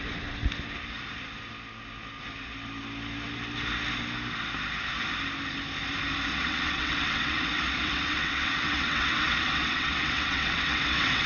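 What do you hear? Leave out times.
Honda CB 250 RS motorcycle's single-cylinder four-stroke engine running on the move, its note stepping up and down with the throttle.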